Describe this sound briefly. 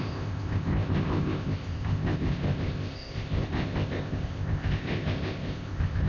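Freight train of tank cars rolling past: a steady, loud rumble of steel wheels on rail.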